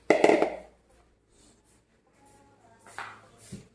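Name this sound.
saucepan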